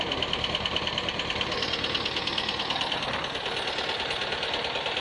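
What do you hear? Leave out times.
T-25 tractor's air-cooled two-cylinder D-21 diesel running steadily with an even, rhythmic knock. The engine has just been rebuilt with new piston rings and reconditioned heads, and the owner likens the knock to valves tapping, though the valves checked out fine.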